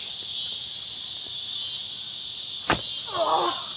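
Insects chirring steadily and high-pitched in the background. About three seconds in comes one sharp thump, followed at once by a child's short squealing cry.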